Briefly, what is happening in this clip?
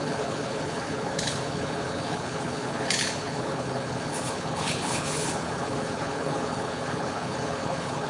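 Aerosol spray paint can hissing in bursts.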